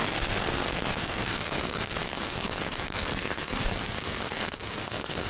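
Hiss and crackle of an old film soundtrack with no recorded sound on it: a steady hiss that fades slightly, broken by a few clicks, the sharpest about two and a half seconds in.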